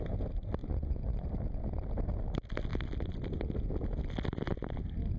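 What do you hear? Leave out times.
Steady rush of a high-water whitewater rapid around a raft.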